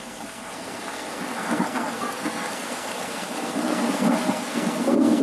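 Thunderstorm: steady rain with a roll of thunder that builds up and is loudest about four and a half seconds in.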